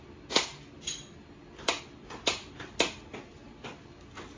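Sharp clicks and cracks from a metal seafood cracker working at the hard shell of a boiled crab claw: about six, roughly half a second apart, then only faint ticking near the end.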